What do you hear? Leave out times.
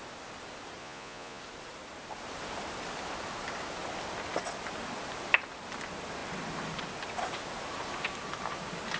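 Soil blocker worked into a tub of wet potting mix.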